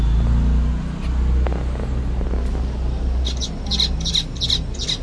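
Zebra finches calling: a quick run of short, high chirps that starts near the end, over a low steady rumble.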